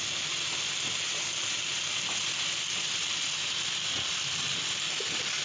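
Chicken and vegetables sizzling steadily in a hot frying pan as boiled macaroni is tipped in on top. A sharp click near the end, after which the sound cuts off.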